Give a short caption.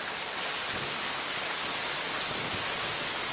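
Steady rain falling, an even dense hiss of drops, with a few soft low rumbles along the way.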